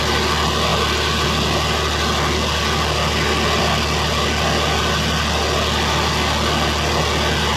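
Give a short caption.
Steady drone of a diesel generator set running under automatic step loading from a resistive/inductive load bank, mixed with the load bank's cooling fans.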